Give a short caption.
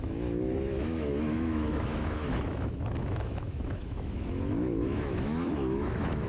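Yamaha Ténéré 700's parallel-twin engine under way off-road, revving up and down again and again as the rider works the throttle and gears.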